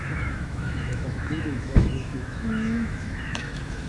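Crows cawing, with small birds chirping among them. A single sharp knock about two seconds in.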